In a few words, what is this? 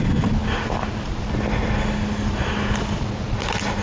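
footsteps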